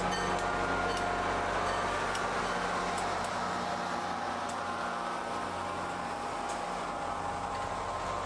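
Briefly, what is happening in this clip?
A diesel locomotive hauling a passenger train rolls past.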